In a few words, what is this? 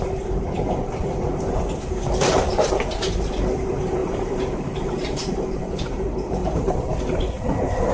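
train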